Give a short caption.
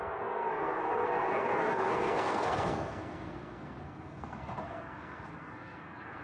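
A vehicle passing on the freeway.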